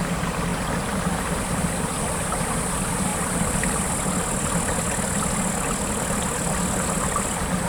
Utena, Lithuania, in the grass
in the summer's grass, near streamlet